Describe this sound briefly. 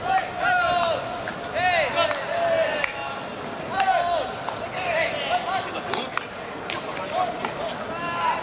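Baseball players shouting calls during an infield fielding drill.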